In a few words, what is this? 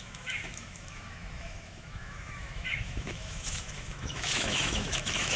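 bird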